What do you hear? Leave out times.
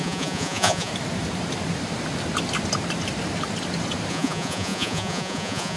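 Water trickling and dripping in a steady wash.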